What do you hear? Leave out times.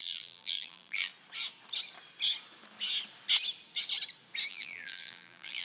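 Infant macaque screaming in distress.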